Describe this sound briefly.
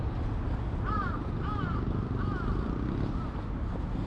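Crows cawing.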